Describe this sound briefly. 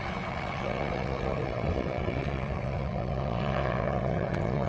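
A steady low engine hum on an airport apron, with a helicopter flying off into the distance.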